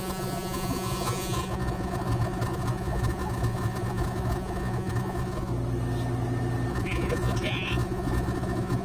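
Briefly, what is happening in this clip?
Grizzly G1033X 20-inch planer running with a steady motor hum.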